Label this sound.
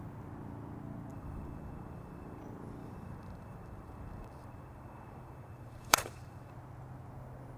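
softball bat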